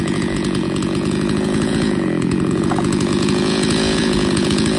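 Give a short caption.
Chainsaw running under load, cutting a sycamore round.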